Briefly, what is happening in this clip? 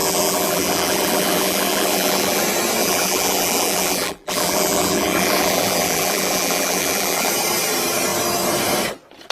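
Flex-shaft drain-cleaning machine running: a drill-driven flexible cable spins in the kitchen sink drain line to clear a clog.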